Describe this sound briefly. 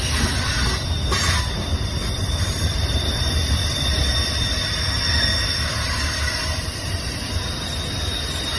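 Norfolk Southern manifest freight train's cars rolling past: a steady, heavy low rumble of steel wheels on rail, with thin high wheel squeals coming and going.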